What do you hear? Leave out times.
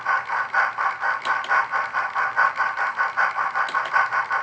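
Sound decoder of a Rivarossi H0 Chapelon 4-6-2 model steam locomotive.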